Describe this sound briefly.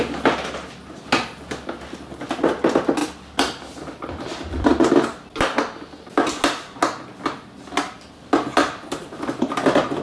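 Irregular small clicks, taps and scrapes of a hand screwdriver working screws out of a DJ controller's metal bottom panel.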